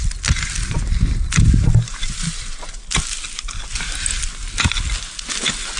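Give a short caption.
Hand-tool blows.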